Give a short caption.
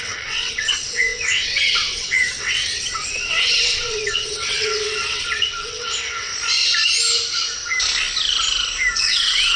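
Rainforest ambience: many birds chirping and calling over a steady high insect drone, with a rapid pulsing trill and repeated low whistled notes.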